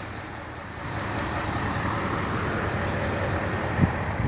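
Engine of a parked mobile crane running with a steady rumble.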